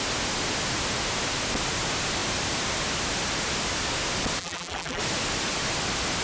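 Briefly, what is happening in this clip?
Loud, unchanging static hiss, even like white noise, with nothing else heard through it.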